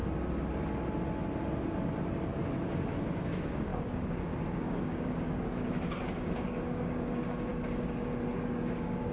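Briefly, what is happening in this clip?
Volvo B7TL double-decker bus heard from inside while under way: the diesel engine, drivetrain and loud cooling fan make a steady low rumble with a constant hum.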